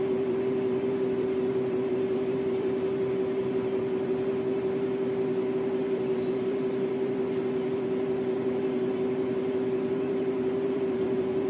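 Electric reach truck's motor and hydraulic pump running with a steady hum and a low whine held at one pitch.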